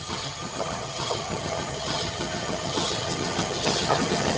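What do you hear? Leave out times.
LNER K4 class three-cylinder 2-6-0 steam locomotive working a goods train.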